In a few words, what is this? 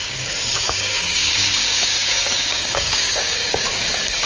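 spoon stirring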